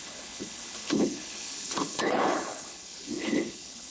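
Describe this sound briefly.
Air-operated valve spring compressor on a Rolls-Royce Silver Cloud III cylinder head.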